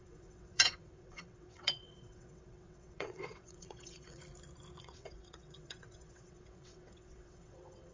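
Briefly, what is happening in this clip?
Gongfu teaware clinking and tapping as cups, lid and vessels are handled and set down: about eight sharp knocks spaced irregularly.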